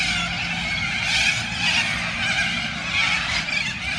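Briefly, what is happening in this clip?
A large flock of little corellas calling together from their roost trees: a continuous din of many overlapping calls with no pauses.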